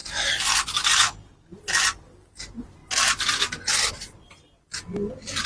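A man's uneven breaths and sniffs close to the microphones as he breaks down crying: several short noisy breaths with silent gaps between them.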